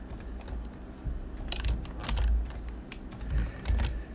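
Computer keyboard typing: scattered light key clicks, faint and irregular.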